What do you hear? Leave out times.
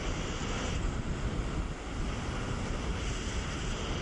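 Jet ski running at speed: a loud, steady rush of engine and water jet mixed with spray from the wake and wind buffeting the microphone.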